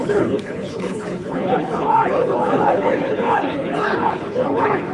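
Several people talking close by at once, overlapping chatter among spectators at a football match.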